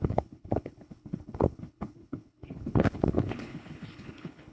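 Four-week-old Bich-Tzu puppies scuffling and pawing at each other as they play in their box: a run of irregular soft knocks and thumps, the loudest about three seconds in.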